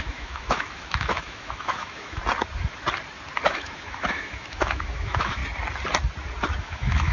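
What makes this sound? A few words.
footsteps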